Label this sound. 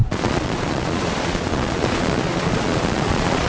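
hiss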